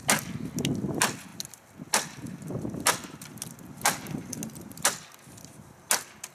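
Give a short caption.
TOPS Bushcrafter Kukuri 7, a heavy quarter-inch-thick 1095 carbon steel kukri, chopping into the weathered wooden slats of an old pallet.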